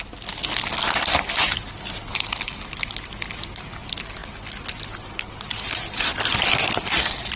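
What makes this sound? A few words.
slime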